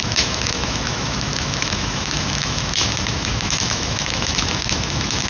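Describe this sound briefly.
Dry twigs and sticks burning in a small metal fire bowl, crackling with frequent irregular sharp snaps and pops over a steady low background.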